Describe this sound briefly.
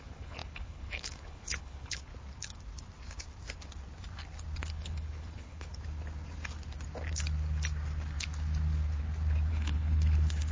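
Close-miked eating: biting and chewing, with many short crunchy bites and wet mouth clicks.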